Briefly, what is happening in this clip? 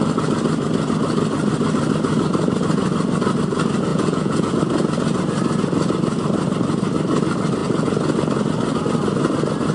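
B-25 Mitchell bomber's Wright R-2600 fourteen-cylinder radial engine, just caught on startup, running at a steady idle with a rapid crackle of exhaust pops.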